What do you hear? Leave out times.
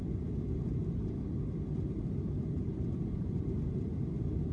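Steady low rumble of a Boeing 737-900 jet airliner's CFM56-7B engines and airflow, heard inside the passenger cabin.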